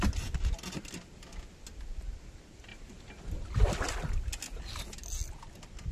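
A hooked fish splashing and thrashing at the water's surface once, briefly, about three and a half seconds in, with scattered clicks and low knocks from the rods being handled close by.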